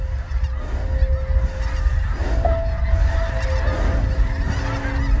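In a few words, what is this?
snow geese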